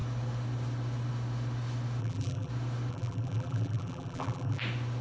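Cue shot on a sinuca table: about four and a half seconds in, a faint click of the cue tip striking the cue ball, then a moment later a sharper, louder click as the cue ball hits an object ball. A steady low electrical or fan hum runs underneath.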